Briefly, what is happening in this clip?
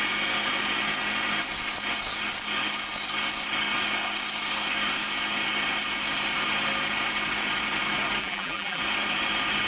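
Wood lathe running with a steady hum while a hand-held turning tool cuts a spinning wooden spindle, the cuts coming and going as a scraping hiss.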